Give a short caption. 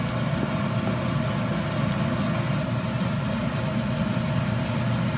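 Steady low hum over a cream sauce cooking in a frying pan on a gas stove.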